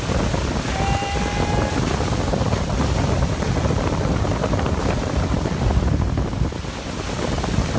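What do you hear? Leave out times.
Loud, steady rush of wind on the microphone mixed with churning water and spray from a barefoot water-skier skimming beside a towboat, with the boat's engine running underneath.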